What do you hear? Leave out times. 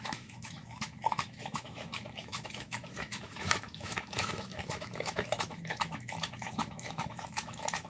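A dog eating a moist meal of rice, beans and chicken from a plastic tub, with quick, continuous smacking and chewing.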